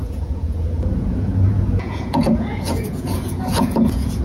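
Flat-blade screwdriver tip clicking and grinding in the slot of a screw as it is driven through a metal plate, metal on metal. Two short clusters of sharp clicks come about two seconds in and again near four seconds, the second the loudest.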